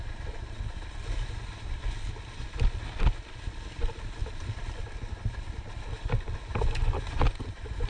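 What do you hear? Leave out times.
Enduro dirt bike engine running at low revs while riding downhill over rough, leaf-covered ground, with a heavy rumble of wind on the microphone and frequent short knocks from the bike jolting over the terrain.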